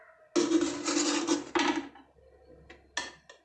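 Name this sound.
spatula scraping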